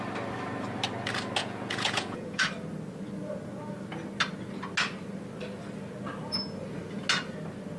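Scattered sharp clicks and taps, a dozen or so at uneven intervals, from a maintainer crawling and working inside an F-16's air intake duct, over a steady low hum.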